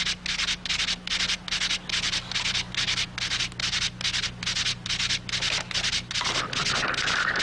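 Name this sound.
swishing noise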